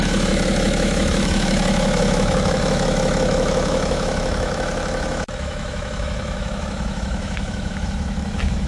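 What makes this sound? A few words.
diesel engine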